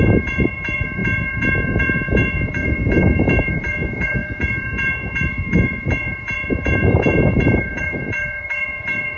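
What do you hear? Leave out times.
Railway level crossing warning bells ringing in a rapid, even beat, signalling that the crossing is closing for a train. A few louder rushes of noise come through now and then.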